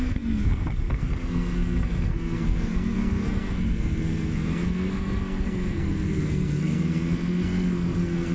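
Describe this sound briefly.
Arctic Cat ZL 440 snowmobile's two-stroke engine running at trail speed.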